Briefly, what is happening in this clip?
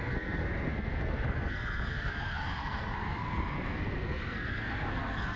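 Electric go-kart being driven on a smooth concrete indoor track, its tyres squealing again and again over a steady rumble.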